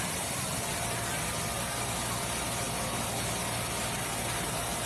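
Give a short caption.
Steady running noise of an automatic tubular bottom-hemming sewing machine and the sewing floor around it.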